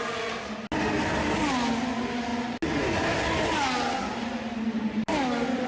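Formula 1 cars' 1.6-litre turbocharged V6 engines running at speed along the track, the engine note falling in pitch several times. The sound breaks off abruptly about half a second in, about two and a half seconds in and again near the end, where short clips are spliced together.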